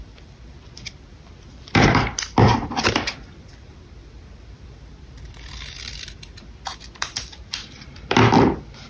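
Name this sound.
stickers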